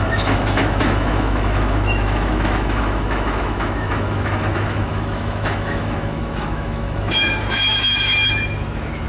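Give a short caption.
Diesel shunting locomotive engine running loud and steady.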